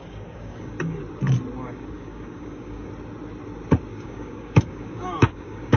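A metal bucket being worked onto a go-kart tire as a makeshift drift sleeve: sharp knocks, a couple early on and then a run of them about every half second to a second in the second half, over a steady hum.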